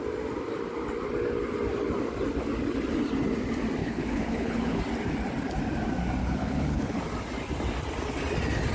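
A motor vehicle going by: a low rumble with a steady hum, getting louder near the end.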